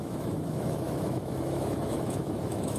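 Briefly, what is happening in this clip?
Small ATV engine running at a steady cruising speed, with a continuous hum.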